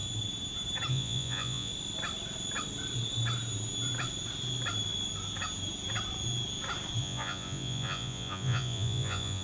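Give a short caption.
Tropical forest ambience.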